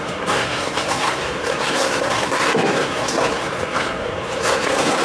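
Packaging being handled during unboxing: foam packing inserts and a plastic-wrapped unit pulled from a cardboard box, with irregular rustling, rubbing and short knocks.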